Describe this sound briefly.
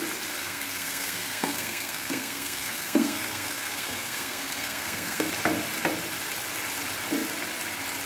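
Vegetables in masala sizzling in a nonstick kadai, with a wooden spatula scraping and knocking against the pan as they are stirred.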